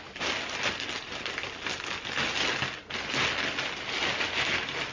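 Clear plastic bag crinkling and rustling as it is unrolled and opened by hand, the rustle swelling and fading unevenly.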